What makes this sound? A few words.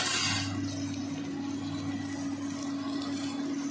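spoon in pot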